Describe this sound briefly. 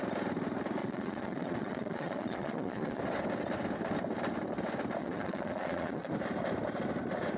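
Motorcycle engine running steadily while riding along a dirt road, mixed with the rush of wind.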